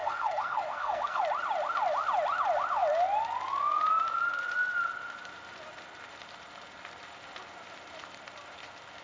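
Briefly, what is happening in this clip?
Emergency vehicle siren cycling through its patterns.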